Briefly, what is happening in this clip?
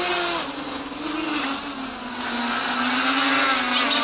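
450-size quadcopter's electric motors and propellers buzzing in flight. The pitch rises and falls as the throttle changes, and the sound grows louder as the craft comes closer.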